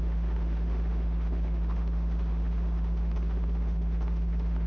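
A large mobile crane's diesel engine running steadily, a constant low hum heard inside the operator's cab.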